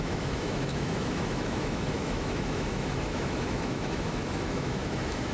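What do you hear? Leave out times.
Steady rumble and hiss of a truck driving along a snow-covered road, heard from inside the cab: engine and tyre noise.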